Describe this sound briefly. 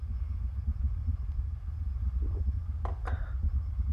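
Steady low rumble.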